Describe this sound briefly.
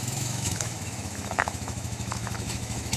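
An engine running steadily, with scattered clicks and knocks over it.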